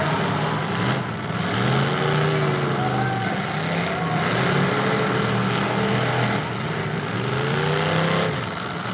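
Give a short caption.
Engines of full-size demolition derby pickup trucks revving hard, the pitch climbing and dropping over and over as they push and ram in the dirt, with a few sharp knocks along the way.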